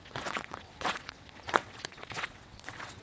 Soundscapes > Other
A recording of me walking on gravel in walking boots.
gravel, walking, outdoors, boots, footsteps